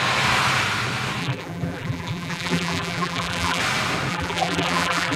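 Soft rustling hiss of a brown paper bag of seeds being handled, in two swells of a couple of seconds each.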